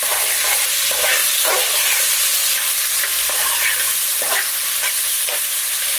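Diced potatoes, carrots and onions frying with a steady sizzle in a metal pot, while a metal spoon stirs them, scraping across the pot several times at uneven intervals.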